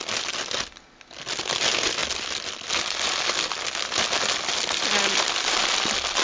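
Clear plastic packaging of a diamond painting kit crinkling and crackling as it is handled and pressed flat, with a short lull about half a second in.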